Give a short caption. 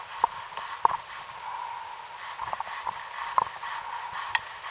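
Wire brush scraping concretion off a wrecked submarine's propeller underwater.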